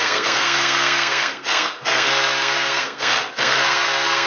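Cordless drill boring into a masonry wall, in several runs with short pauses between them. It is drilling the hole deep enough to take a wall plug.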